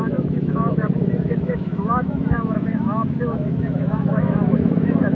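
Indistinct chatter of several people talking at a distance, over a steady low mechanical hum.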